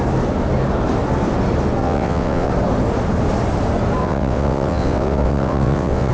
Mercat de Santa Caterina
Market with a Gaudinian style structure.
Barcelona, Spain, 24 January